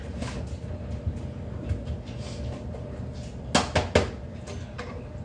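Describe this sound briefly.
Dishes and a glass bowl knocking and clattering at a kitchen sink during washing up: scattered light knocks.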